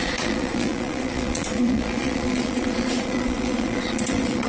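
Computer mouse clicks: a few sharp, quiet clicks, some in quick pairs, over a faint steady hum.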